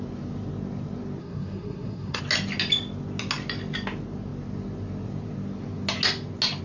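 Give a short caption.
Metal spoon clinking and scraping against a glass bowl and glass cups as thick custard is scooped and spooned out. The clinks come in two short clusters.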